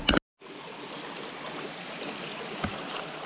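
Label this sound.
creek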